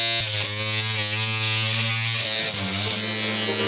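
Electric razor buzzing steadily as a man shaves his head, heard over a video-chat connection. The buzz wavers a little in pitch as it runs.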